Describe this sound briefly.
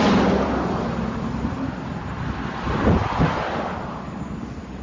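Road traffic passing close by.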